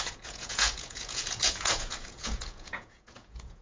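Foil wrapper of a Panini Phoenix football card pack being torn open and crinkled: a run of short, sharp rips and rustles for about three seconds, with the loudest two rips near the middle, then quieter handling.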